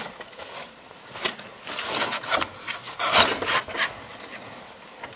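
Wooden plank door scraping and rubbing against its frame as it is pushed open, in a few rough, uneven strokes, loudest about three seconds in.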